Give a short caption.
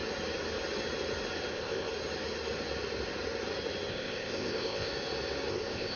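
Electric hand mixer running steadily, its two beaters whipping cream in a stainless steel bowl.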